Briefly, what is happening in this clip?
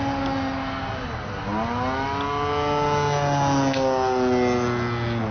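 Gasoline engine and propeller of a giant-scale RC Piper J-3 Cub model in flight, running with a steady drone whose pitch drifts slowly.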